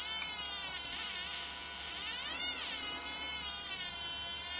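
High-voltage flyback transformer and spark gap buzzing steadily with a hiss. Faint whining tones glide up and down as the flyback's drive frequency is swept, most clearly a rise and fall about halfway through.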